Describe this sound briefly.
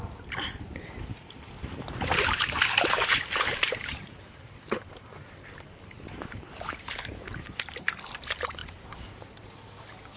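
Hands and bare feet sloshing and squelching in shallow muddy water, in a few irregular bursts.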